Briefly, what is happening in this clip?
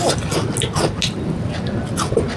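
Close-miked crunchy bites and chewing of raw salad vegetables: a rapid, irregular run of sharp crunches.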